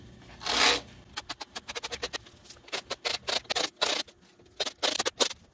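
Carbide grout-removal tool scraping a score line into fiberglass-faced cement board, pulled along a straightedge. One longer stroke near the start, then a run of short, quick strokes.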